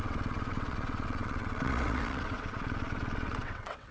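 Motorcycle engine running at low revs as the bike rolls slowly over rough ground, swelling slightly about halfway through, then cut off just before the end.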